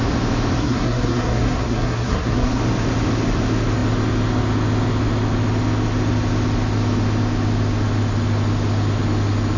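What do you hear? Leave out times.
Bellanca Turbo Viking's engine and propeller droning steadily, heard from inside the cabin on final approach.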